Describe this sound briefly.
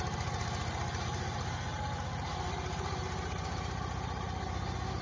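Power tiller's single-cylinder diesel engine running hard with a fast, steady chugging as it pulls the loaded trolley through paddy-field mud.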